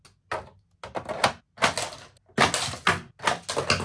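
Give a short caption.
Plastic toy playset clattering as its launcher lever is pressed and a toy monster truck flies into the plastic height tower.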